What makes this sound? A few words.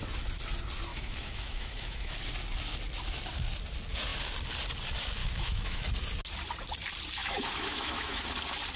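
water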